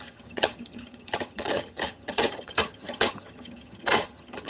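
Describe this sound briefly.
Irregular small clicks and taps of a hex driver and small screws being worked into a quadcopter's landing-gear bracket.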